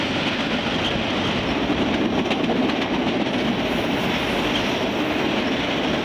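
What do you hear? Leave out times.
A freight train's cars rolling past on the rails, a steady dense noise of wheels on track with scattered sharp clicks.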